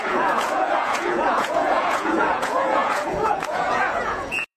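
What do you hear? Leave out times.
Large crowd of Japanese festival mikoshi bearers shouting together.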